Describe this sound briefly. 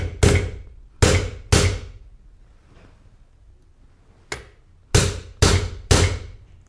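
Hammer striking a metal spacer against an aluminium AK handguard, driving the handguard onto the rifle.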